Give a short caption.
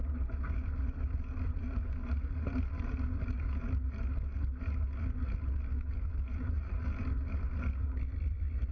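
Mountain bike rolling fast over a dirt trail, heard from a camera mounted by its knobby rear tyre: a steady deep rumble from the tyre and frame, with frequent small knocks and rattles over bumps.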